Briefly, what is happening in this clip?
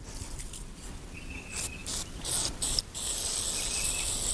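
Aerosol CA glue activator sprayed onto a glued wooden stair-cover piece.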